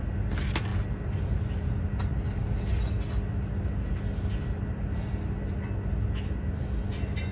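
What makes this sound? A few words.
paper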